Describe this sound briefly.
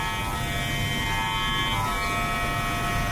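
Wahl Super Taper corded hair clipper running with a steady, even buzz from its electromagnetic motor and vibrating blades, held in the hand and not cutting.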